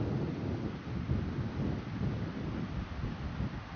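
Outdoor wind buffeting the microphone over the wash of small waves on a sandy beach, an uneven low noise with no distinct events.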